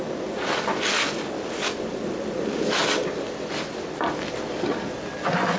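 Boots crunching in snow, then a single sharp knock as a wooden canoe paddle is laid across a wooden chopping block, followed by a short run of clanks as an axe is pulled out of a metal bucket.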